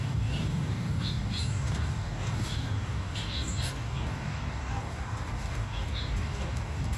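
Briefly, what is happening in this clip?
Small birds chirping in quick twittering series, in two bouts.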